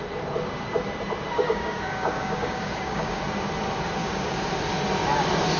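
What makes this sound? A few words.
train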